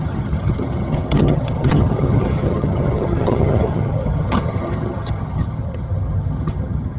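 A Ford S-Max's front door is opened by hand. Two sharp clicks come from the handle and latch about a second in, then a couple of fainter clicks and handling noise.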